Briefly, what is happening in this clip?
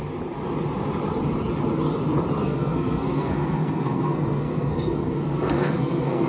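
A field of short-track stock cars racing past on the oval, their engines running together in a loud pack.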